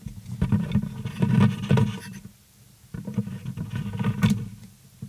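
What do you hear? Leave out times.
A cardboard shipping box handled and opened by hand: irregular bouts of cardboard scraping and rustling.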